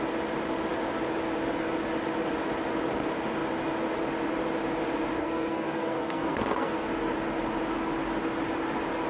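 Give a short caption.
Steady machine hum of a TIG welding setup in use on a steel bracket.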